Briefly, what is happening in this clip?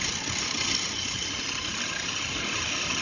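A hand-held turning tool scraping and cutting a log spinning on a homemade belt-driven wood lathe, with a steady rasping hiss as shavings fly.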